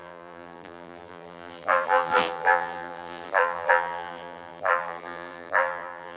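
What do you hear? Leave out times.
A hunting dog bay-barking at a wounded wild boar it has found and is holding.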